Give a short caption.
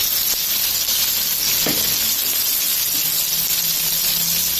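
Masala-marinated fish pieces frying in hot oil on a tawa.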